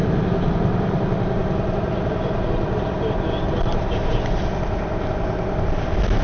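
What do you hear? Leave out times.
Mercedes-Benz Citaro city bus engine idling steadily while the bus stands at a stop, with a few brief louder swells of noise along the way.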